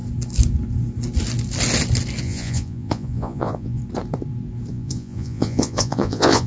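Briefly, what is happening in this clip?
Plastic packaging on a toy capsule being picked at and torn open: scratchy rustling.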